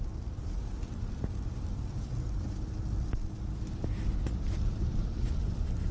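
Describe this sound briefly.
Car driving slowly along a snow-covered street, heard from inside the cabin: a steady low rumble of engine and tyres.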